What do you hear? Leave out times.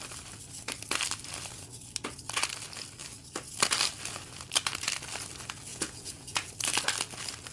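Blocks of dyed chalk crushed and crumbled by hand: a dense, irregular run of crisp crunches and crackles as pieces snap and break down into powder.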